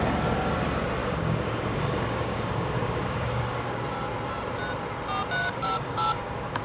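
A car driving off, its running noise slowly fading. Over it, a mobile phone's keypad beeps as a number is dialled: three spaced beeps, then four quicker tones, and a single sharp click near the end.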